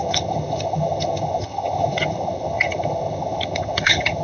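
Light, scattered clicks and taps of hands handling slime and small plastic slime tubs, with one sharp plastic click about four seconds in as a tub is handled.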